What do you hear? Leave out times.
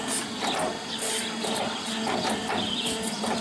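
Scattered knocks and clanks over a faint steady hum from the Puma EA hydraulic band sawmill's machinery.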